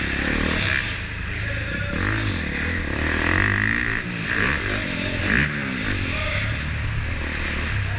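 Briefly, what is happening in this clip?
Dirt bike engine revving up and falling back again and again as the rider works the throttle, heard onboard from a helmet-mounted camera with a constant low rumble under it.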